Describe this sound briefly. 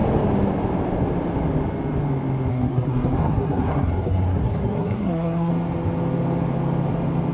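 Polaris two-stroke snowmobile engine running under way along the trail.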